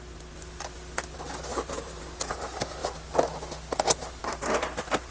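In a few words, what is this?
packaging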